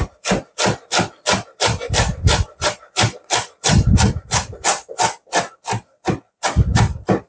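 Chef's knife slicing through white cabbage and striking a wooden cutting board, finely shredding it in a steady rhythm of about three cuts a second that stops near the end.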